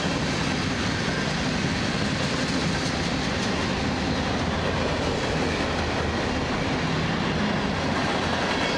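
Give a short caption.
Freight cars of a long mixed freight train rolling past, a steady loud noise of steel wheels running on the rails.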